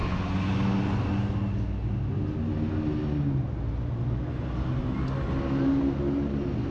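Street traffic: a car engine running close by over steady city street noise, its hum shifting in pitch a few times.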